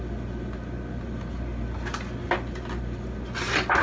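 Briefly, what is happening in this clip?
Soft handling noises from a picture book being held up, turned back and its pages handled.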